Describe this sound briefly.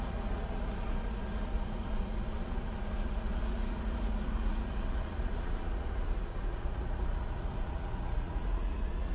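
Diesel engine of a Mercedes-Benz truck carrying a Zoomlion 70-metre concrete pump, running steadily while it powers the boom hydraulics.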